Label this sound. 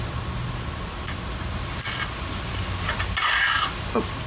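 screw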